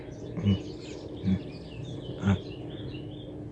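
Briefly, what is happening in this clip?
Small birds chirping and calling, over a faint steady low hum.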